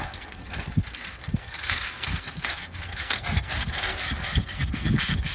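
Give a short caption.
Window tint film being worked and smoothed onto the wet inside of a truck-cab window: a run of scratchy rubbing and scraping strokes against the film and glass, with a few low knocks.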